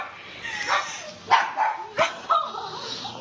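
A dog barking and yipping a few times in short, sharp bursts, over people's voices.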